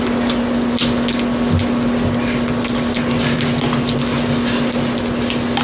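A spoon stirring thick glue-and-shaving-cream slime in a bowl: irregular wet squishes and small clicks of the spoon against the bowl as the slime activates and stiffens, over a steady low hum.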